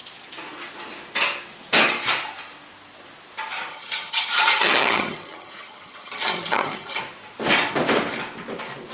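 Knocks, bumps and clatter of a metal hand truck being set against a wooden pallet shelf unit, in several separate bursts, the loudest about five seconds in.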